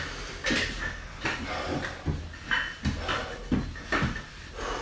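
A sharp clack as a pair of dumbbells is lifted off its stand, followed by a few soft knocks and shuffles as they are carried and settled.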